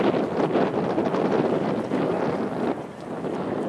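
Wind blowing across the microphone: a loud, steady rush that eases a little near the end.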